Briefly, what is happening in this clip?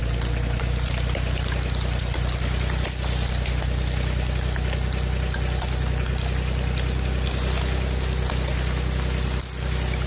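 John Deere 3033R tractor's three-cylinder diesel engine running steadily while it pulls a downed tree out on a tow strap, with branches and brush crackling and snapping as the tree breaks free and drags through the undergrowth.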